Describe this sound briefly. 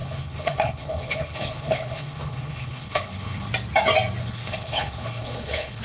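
A spoon stirring and scraping in a bowl.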